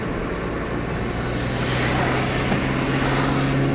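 Car engine and road noise from inside the cabin, with the car crawling in stop-and-go traffic. The steady engine hum drops in pitch about half a second in.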